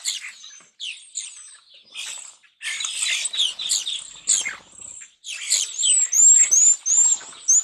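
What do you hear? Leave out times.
A flock of European starlings and other feeder birds chirping and calling in short, overlapping bursts.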